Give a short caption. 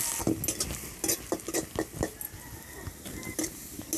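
Metal spatula scraping and knocking against a metal kadai as sliced onions are stirred and fried in oil, with a soft sizzle underneath.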